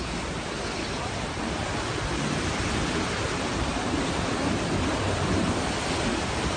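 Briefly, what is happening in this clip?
Ocean surf breaking and washing up onto a sandy beach: a steady rushing noise.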